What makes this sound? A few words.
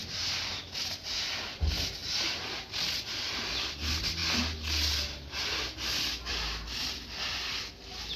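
rubbing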